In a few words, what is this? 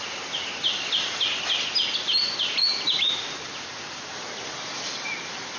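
bird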